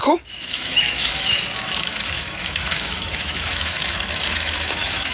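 A plastic toy dump truck's wheels rolling along a rough mossy concrete wall, a steady rolling noise, after a brief spoken word near the start.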